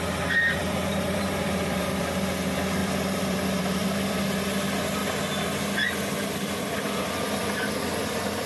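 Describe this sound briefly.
Shantui SD16 crawler bulldozer's diesel engine running steadily as the dozer pushes soil and gravel, with a few short knocks along the way.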